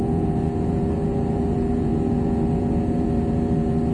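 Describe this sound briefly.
Jet airliner's turbofan engines heard inside the passenger cabin while climbing: a loud steady drone with several held tones over a rushing hiss.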